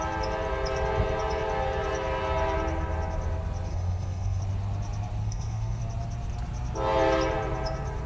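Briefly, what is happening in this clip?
Diesel freight locomotive sounding its air horn for the grade crossing.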